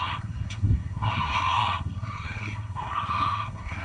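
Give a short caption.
Domestic goose honking repeatedly, about six honks in quick succession.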